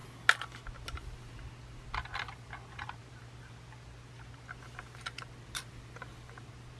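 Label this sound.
toy train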